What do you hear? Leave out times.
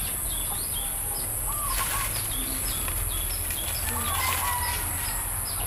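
Outdoor ambience: birds chirping.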